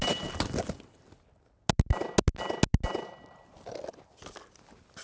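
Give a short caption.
Three quick suppressed 5.56 rifle shots.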